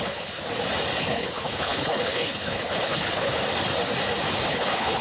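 Container freight wagons rolling past close by: a steady, loud rumble and clatter of steel wheels on the rails.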